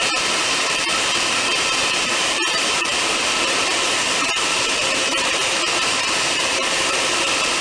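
Electric countertop blender running loud and steady, grinding onion and garlic in a little water, its motor whine holding an even pitch.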